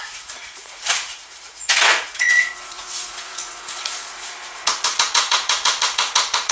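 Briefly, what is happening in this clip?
Microwave oven being loaded and started.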